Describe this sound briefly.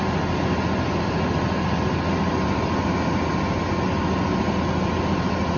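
Fire engine's diesel engine running steadily, driving its 2000 GPM Waterous fire pump under test. It gives a loud, even hum.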